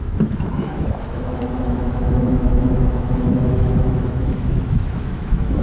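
A motorboat's engine running steadily as the boat moves through the channel, a low hum that comes in about one and a half seconds in, over a rumble of wind on the microphone. A few light knocks near the start.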